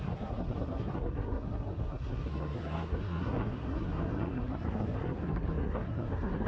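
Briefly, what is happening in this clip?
Wind buffeting the microphone on a moving Honda Navi scooter, over the steady running of its small single-cylinder engine, whose pitch rises and falls faintly in places.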